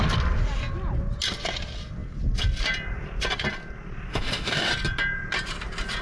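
Irregular sharp knocks and clacks, several a second at times, with faint voices.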